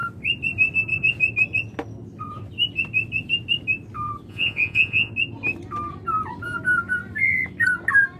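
Female white-rumped shama (murai batu) calling in quick runs of short, clear whistled notes, about eight a second. Some runs are pitched high and others lower. A single sharp click comes about two seconds in.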